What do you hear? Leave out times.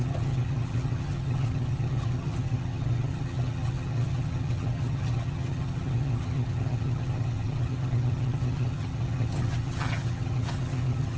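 A steady low hum, with a few faint, short clicks scattered through it.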